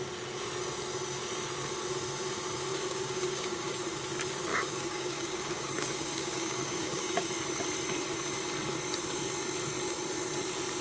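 Stand mixer running steadily at low speed, an even motor hum with a hiss, mixing cake batter. A few faint clicks of a spatula against the glass measuring cup and bowl.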